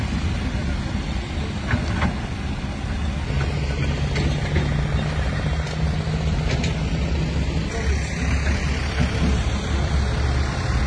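Heavy construction machinery engine running steadily with a low rumble, and a steady hum joining in about three and a half seconds in before fading.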